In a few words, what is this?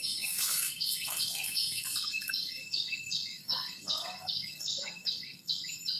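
animal calls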